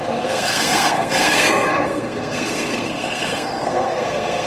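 Small electric motor and gears of a scale RC crawler whirring and grinding, the pitch wavering up and down with the throttle, with a rasping scrape of tyres or grit around a second in.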